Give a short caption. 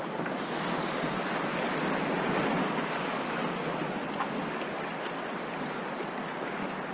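Fast river current rushing and rippling around a canoe running a shallow riffle.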